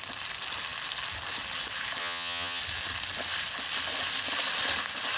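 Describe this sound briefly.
Curry paste and oil sizzling in a hot steel wok, a wooden spoon stirring and scraping through it with small sharp ticks.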